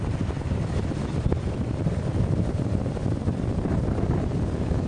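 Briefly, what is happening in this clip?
Wind buffeting an outdoor microphone: a low, gusty rumble that rises and falls.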